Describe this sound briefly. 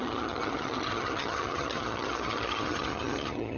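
Lionel O gauge model trains running on metal track.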